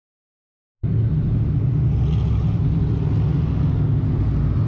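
Silence for about a second, then the engines of dirt-track Sportsman modified race cars start abruptly, a steady, loud, low drone.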